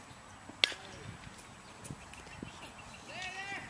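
A single sharp crack about a second in, as a pitched baseball reaches home plate, with a few fainter knocks after it. Shouting voices start near the end.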